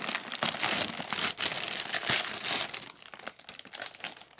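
Shiny foil Christmas wrapping paper crinkling and tearing as it is pulled off a gift box. The crackling is dense for about the first three seconds, then thins to scattered rustles.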